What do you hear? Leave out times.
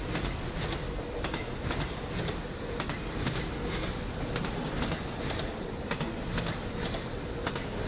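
Freight train of autorack cars rolling past on jointed track.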